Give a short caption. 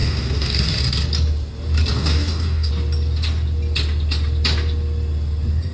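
Autocar ACX McNeilus ZR automated side-loader garbage truck: its natural-gas engine idles steadily while the hydraulic arm lifts a cart with a rising mechanical whine.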